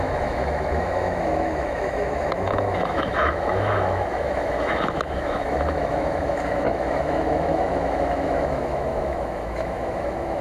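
Lada Niva 4x4 engine running steadily while the car sits stuck nose-down in a muddy, water-filled ditch, with a few sharp knocks near the middle.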